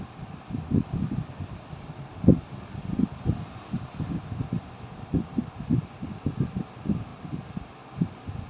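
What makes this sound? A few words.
handling noise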